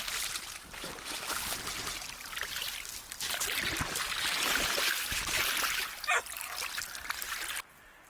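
Shallow river water splashing and sloshing as a large Atlantic salmon thrashes at the edge and an angler wades in to grab it. The sound cuts off suddenly near the end.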